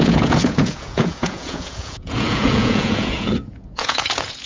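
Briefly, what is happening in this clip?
A run of separate drop impacts: paint-filled balloons and containers hitting a tiled floor from height, bursting and splattering, with a breaking, crunching edge.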